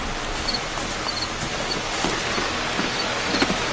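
Sheep eating dry hay: soft rustling and crackling of the hay as they nose through it and chew, with a few slightly louder crackles. Faint high chirps repeat in the background.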